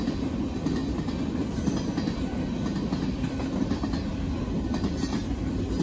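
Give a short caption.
Freight train cars rolling past close by: a loud, steady rumble of steel wheels on rail, with clacking as the wheels cross rail joints.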